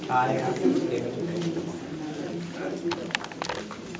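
Indistinct murmured conversation among several people in a small meeting room, with one voice briefly clearer just after the start. Paper rustling and a few light clicks come near the end as ballots and papers are handled on the tables.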